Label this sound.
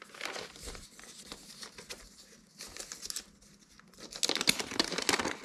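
packaging wrap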